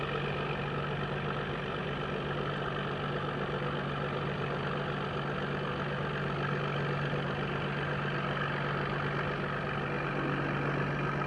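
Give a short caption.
Steady low hum of a small cargo ship's diesel engine heard across the water, growing slowly louder as the ship comes closer.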